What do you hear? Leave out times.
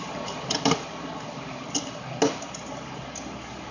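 Light clicks and taps of a precision screwdriver and small screws against a smartphone's metal midframe.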